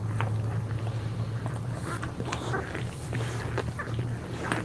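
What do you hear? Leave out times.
Boxer mother licking and mouthing her wet newborn puppy, cleaning it just after birth: a run of irregular wet licks, smacks and chewing clicks. A steady low hum runs underneath.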